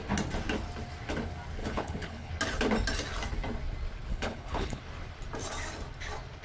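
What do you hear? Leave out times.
A flat metal spatula scraping and clinking against a kadai as raw chicken pieces are turned and stir-fried in spice paste, with irregular scrapes and knocks throughout.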